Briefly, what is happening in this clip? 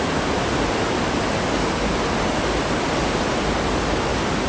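Foaming wake churned up behind a cruise ship by its azipod thrusters: a steady rushing of water.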